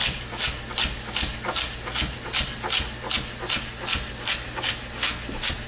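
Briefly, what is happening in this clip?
Kitchen knife dicing celery on a wooden cutting board.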